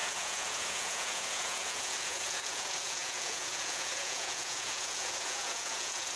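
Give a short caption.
Torrential rain falling steadily: a dense, even hiss of rain on roofs and the wet street.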